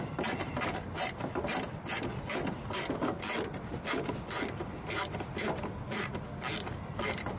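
Ratcheting screwdriver with a T20 Torx bit clicking as it backs out a tail-light mounting screw, in an uneven run of about two or three clicks a second.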